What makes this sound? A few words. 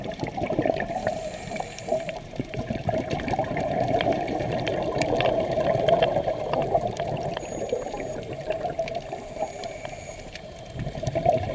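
diver bubbles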